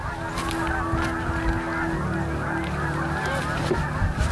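A large flock of geese honking, many calls overlapping continuously, over a steady low hum, with a sharp click about four seconds in.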